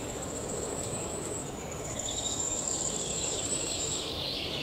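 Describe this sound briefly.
Woodland songbirds singing.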